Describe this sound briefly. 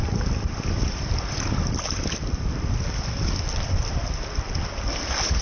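Fast river current rushing and splashing right at the microphone, with a heavy low rumble of wind and water buffeting the microphone.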